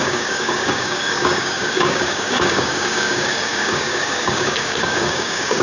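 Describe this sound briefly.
Merguez sausages frying in oil in a frying pan: a steady sizzle with many small pops and crackles.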